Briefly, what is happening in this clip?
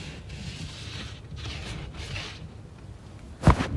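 Snow being brushed and scraped off a car's windshield, heard from inside the car as several soft, muffled swishing strokes.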